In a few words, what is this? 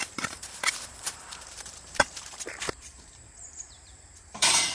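knocks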